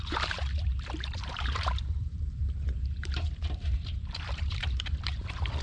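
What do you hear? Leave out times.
Hands sloshing and splashing through shallow muddy water while groping for and grabbing fish, in irregular wet splashes, over a steady low rumble.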